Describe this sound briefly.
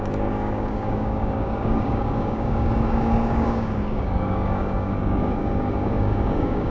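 Yamaha MT-15's single-cylinder engine running under way, heard from the rider's seat over steady wind and road noise.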